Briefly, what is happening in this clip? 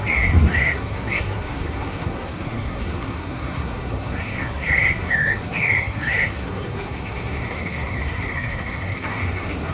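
Pale-breasted thrush singing.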